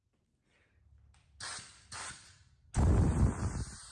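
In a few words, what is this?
air blow gun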